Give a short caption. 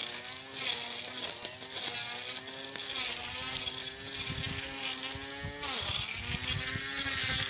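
Portable electric lawn mower's motor running with a steady pitched whine that wavers as it cuts.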